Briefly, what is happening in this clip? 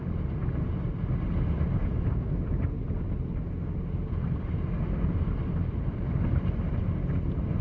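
Strong sandstorm wind blowing over the microphone: a low, uneven rumble that rises and falls.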